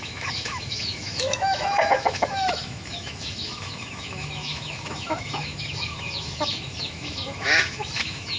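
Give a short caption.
Backyard chickens clucking as they feed.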